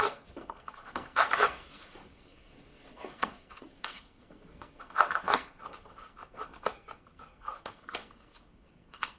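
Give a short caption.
Rope being pulled through a hole in a small painted cup, with irregular scraping and rustling and light clicks as the cup is handled.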